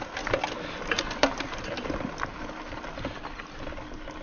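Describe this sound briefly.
A small motorbike ridden slowly over a rough track: a faint steady motor hum under crunching and many scattered clicks and rattles.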